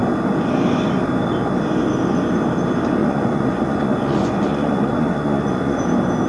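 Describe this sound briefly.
A steady, even rumble of background noise with no distinct events.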